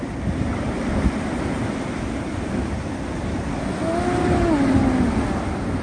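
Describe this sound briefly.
Sea waves washing against a breakwater's concrete tetrapods, with wind on the microphone.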